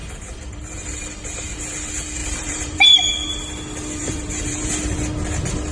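Czech 'Eso' electric locomotive running in slowly with passenger coaches, a steady hum over the rumble of the train. About halfway through it gives one short, sharp horn toot, the loudest sound; the rumble grows as it draws alongside near the end.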